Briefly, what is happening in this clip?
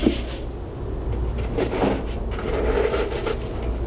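Blue plastic scoop digging into a drum of dry chromic acid (chromium trioxide) flakes and tipping them into a metal bucket: granular rattling and scraping in several bursts, with a few sharp knocks of the scoop on the containers. A steady low hum runs underneath.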